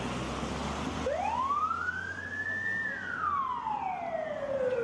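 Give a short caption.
Ambulance siren wailing.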